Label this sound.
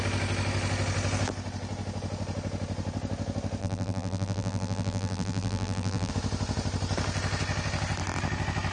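motorcycle engine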